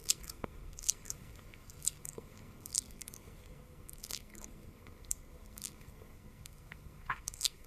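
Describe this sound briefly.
Close-miked ASMR mouth sounds.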